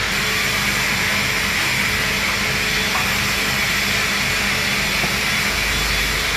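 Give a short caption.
High-pressure car-wash wand spraying water over a dirt-caked sprint car.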